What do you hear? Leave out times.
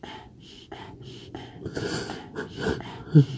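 A man crying: shaky, gasping breaths and sniffs.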